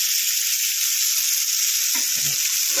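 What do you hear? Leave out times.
Masala-coated Indian mackerel shallow-frying in oil in a pan, with a steady sizzle.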